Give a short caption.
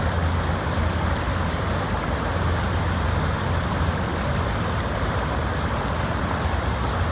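Shallow creek running over rocks, a steady rushing of water, with a continuous high insect trill over it.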